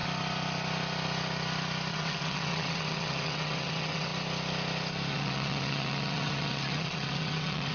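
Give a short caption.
Small gasoline engine driving a hydraulic pump, running steadily with small shifts in its note now and then.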